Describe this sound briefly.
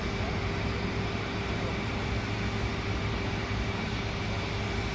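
Aircraft engine running steadily: an even rumble with a steady high whine over it.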